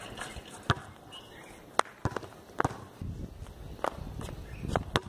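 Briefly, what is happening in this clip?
A basketball striking the backboard and rim and bouncing on a concrete court: about nine sharp knocks at irregular intervals.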